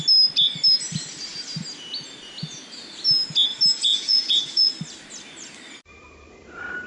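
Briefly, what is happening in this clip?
A string of field recordings of European woodland birds.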